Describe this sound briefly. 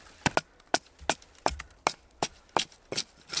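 Hand axe hewing one face of a wooden pole flat.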